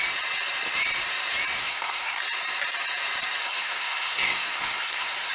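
Cabinet door hinge screws being worked loose with a hand screwdriver: small metallic clicks, scrapes and knocks of the hinge hardware against the wooden door, with a few sharper clicks one and a half to two and a half seconds in.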